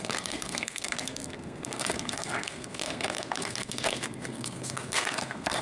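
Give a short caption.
Foil wrapper of a Donruss football card pack being torn open and crinkled by hand: an irregular run of crackles and rips with short pauses.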